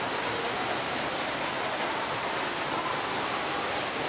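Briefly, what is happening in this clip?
Steady rush of falling water, as from a waterfall in a zoo's indoor rainforest exhibit.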